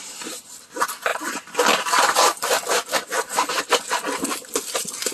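Diamond-painting canvas being rolled up and rubbed between the hands to work out its creases: an irregular dry rustling and scraping that starts about half a second in.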